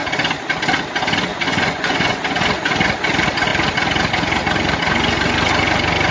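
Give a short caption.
Tractor diesel engine sound, running with a knocking chug.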